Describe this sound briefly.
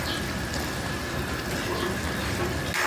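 Chicken wings simmering in sauce in an aluminium wok, a steady low sizzle, with a metal spoon clinking against the pan a handful of times as the wings are turned.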